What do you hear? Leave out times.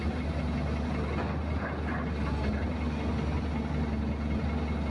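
Heavy diesel engines running steadily: an excavator digging soil beside an idling dump truck that it is loading.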